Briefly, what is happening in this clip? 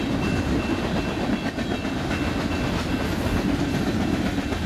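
Freight train's covered hopper cars rolling past at speed: a loud, steady rumble with wheels clattering over the rail, and a thin steady high ring running through it.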